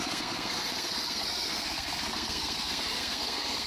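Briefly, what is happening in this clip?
Homemade engine-driven circular sawmill running steadily, its blade sawing through a log.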